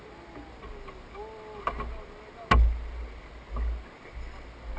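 Water lapping against the hull of a fibreglass bass boat, with uneven low rumbles. A sharp knock about halfway through is the loudest sound.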